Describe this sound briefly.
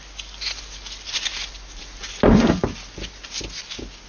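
Rusty steel brake caliper parts being handled and set down.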